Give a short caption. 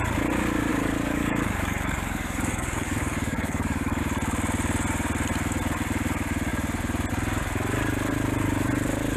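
KTM 500 single-cylinder four-stroke dirt bike engine under changing throttle on rough single track.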